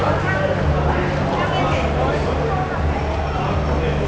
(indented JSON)
{
  "title": "neoscenes: tunnel under George Street",
  "date": "2009-11-27 05:35:00",
  "latitude": "-33.88",
  "longitude": "151.20",
  "altitude": "25",
  "timezone": "Australia/NSW"
}